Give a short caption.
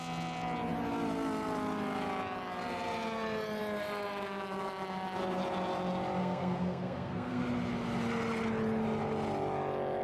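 Time-attack race cars passing at speed on a track, one after another, their engines overlapping. Each engine's pitch falls as the car goes by.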